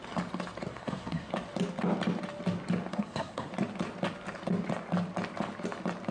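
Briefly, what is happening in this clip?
Spoon beating thick adai batter in a metal bowl.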